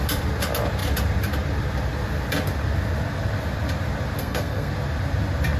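Hands working on a plastic box fan's housing and feet: scattered light clicks and knocks, about six in all, over a steady low hum.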